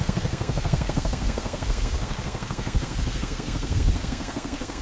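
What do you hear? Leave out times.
Distant RAF Chinook twin-rotor helicopter in flight: a low, steady rotor beat, with irregular gusts of wind rumbling on the microphone.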